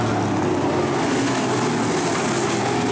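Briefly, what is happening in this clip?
A field of pro stock dirt-track cars racing in a pack, their V8 engines running together in a loud, steady drone.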